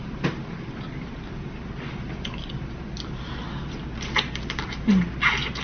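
Close-miked eating sounds of a person eating sauced shrimp: scattered wet mouth clicks and lip smacks as she chews and sucks sauce off her fingers, with two short falling hums of enjoyment in the second half.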